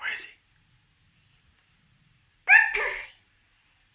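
A toddler's short wordless vocal sounds: a brief breathy huff just after the start, then a louder, high-pitched exclamation a little under three seconds in.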